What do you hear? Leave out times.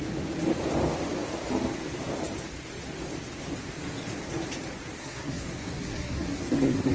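Thunder rumbling in long, rolling swells over a steady hiss of rain, three rolls in all.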